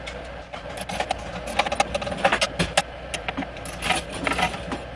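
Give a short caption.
Wrenches clicking and clinking on the metal handle bolts of an Earthway garden seeder as they are tightened, in irregular runs of sharp clicks.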